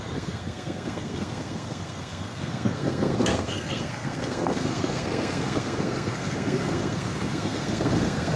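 Wind buffeting the microphone of a camera riding in a moving vehicle, over steady road and engine noise. A sharp click comes about three seconds in.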